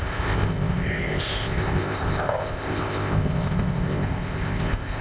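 Engine running steadily with a low rumble and a faint steady hum.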